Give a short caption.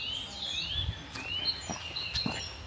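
Small birds calling, a run of short rising chirps repeated over and over.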